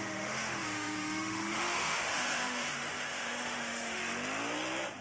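Mega truck's engine revving hard under full throttle as it slings dirt around the track. The pitch holds high, dips briefly a little under two seconds in, climbs again, then drops off near the end as the driver lets off.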